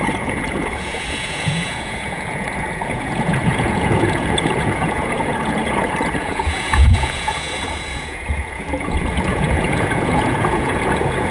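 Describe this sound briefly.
Underwater noise heard through an action camera's waterproof housing: a muffled watery rushing and gurgling that swells and eases, with a few dull low thumps.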